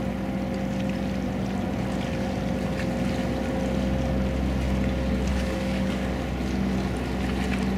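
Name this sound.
motorboat engine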